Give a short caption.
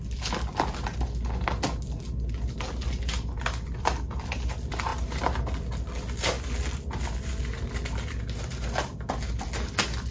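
Packaging from a 4K Blu-ray set being handled.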